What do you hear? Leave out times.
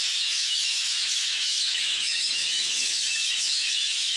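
Steady high-pitched chatter of many budgerigars in a flock, calling and twittering over one another without a break.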